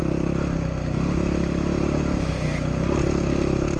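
Dirt bike engine running on the move, its note shifting up and down as the throttle is worked.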